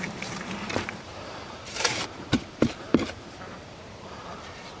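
Shovel digging and scraping through compost, with a scrape about two seconds in and then three sharp knocks from the shovel in quick succession.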